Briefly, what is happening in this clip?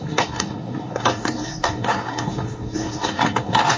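Matchbox blister card being worked open by hand: the stiff clear plastic bubble and cardboard backing give off irregular sharp clicks and crackles.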